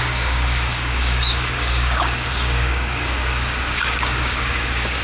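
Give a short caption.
A hooked crucian carp splashing at the surface as it is played in and drawn into a landing net: small splashes and sloshing water.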